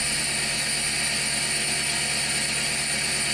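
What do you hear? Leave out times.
2012 LML Duramax 6.6-litre V8 turbodiesel idling steadily through a 5-inch straight pipe to an axle dump, with no muffler, while still warming up after a cold start in below-freezing weather.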